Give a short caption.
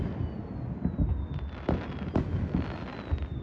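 Aerial firework shells bursting in quick succession.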